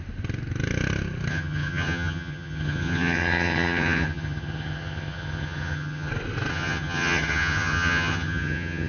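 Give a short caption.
Quad bike (ATV) engines running over a rough muddy track, revving up louder several times.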